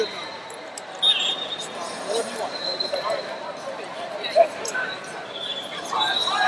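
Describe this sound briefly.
Busy wrestling-arena ambience: a hubbub of distant voices and shouts, short high whistle blasts from referees on other mats several times, and occasional thumps on the mats.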